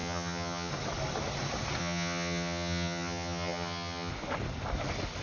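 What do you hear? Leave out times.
Fishing boat's engine running steadily, with a low hum under the rushing, splashing wake along the hull.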